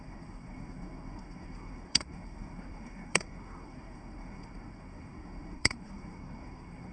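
Three sharp, single computer mouse clicks, spaced a second or more apart, over a steady faint room hiss.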